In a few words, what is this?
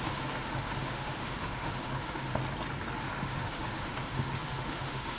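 deep frying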